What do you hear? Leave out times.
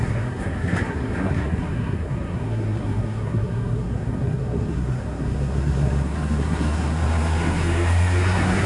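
Road traffic passing close by: diesel tanker and cargo trucks and several motorcycles going past one after another, the engine noise swelling as each one passes.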